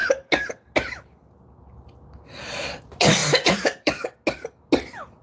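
A person coughing in two fits of several sharp coughs, with a breath drawn in during the pause between them: smoke coughing after a hit from a marijuana joint.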